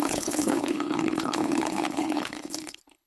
Water being poured out into a plastic bucket
splash, trickle, stream, water, fluid, bottle, pouring, pour, filling, aqua, Liquid, bucket